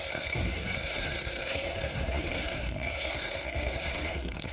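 Boat engine running steadily, with wind rumbling on the microphone.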